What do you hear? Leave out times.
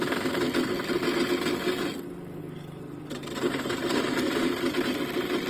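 Wood lathe motor humming steadily while a hand-held turning tool cuts a spinning wooden grip blank, in two long cuts of rough scraping with short pauses of motor hum alone between them.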